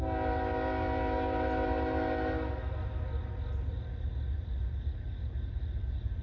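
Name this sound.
train horn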